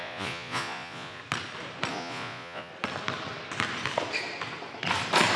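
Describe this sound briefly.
Basketball being dribbled on a hardwood gym floor: a string of irregular bounces.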